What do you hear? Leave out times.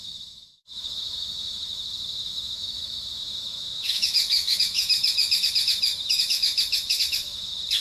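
Steady high-pitched insect drone.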